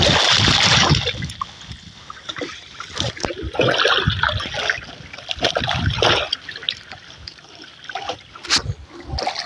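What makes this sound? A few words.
net hauling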